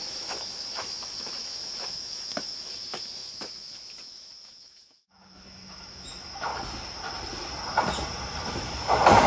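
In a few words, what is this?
diesel railcar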